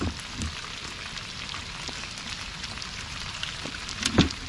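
Steady rain pattering on the surface of a river, an even hiss, with a couple of dull knocks a little past four seconds in.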